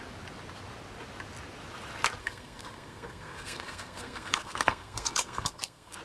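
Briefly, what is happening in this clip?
Paper and double-sided tape being handled on a craft table: scattered rustles of cardstock dividers, tape pulled from its roll, and small clicks and taps as the pieces are pressed into place.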